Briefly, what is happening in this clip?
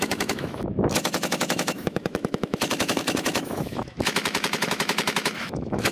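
Belt-fed machine guns firing bursts of automatic fire.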